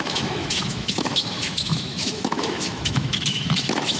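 Tennis rally: sharp strikes of racket on ball, about one a second or so, with tennis shoes squeaking on the hard court as the players move.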